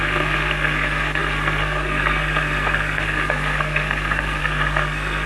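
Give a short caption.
Large crowd applauding and cheering, starting suddenly and slowly dying away, heard through the hiss and steady mains hum of an old recording.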